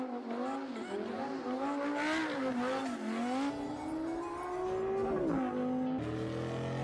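Car engine revving up and down while the tyres squeal, as in a burnout or donuts. About five and a half seconds in, the pitch drops sharply and a steadier engine note follows.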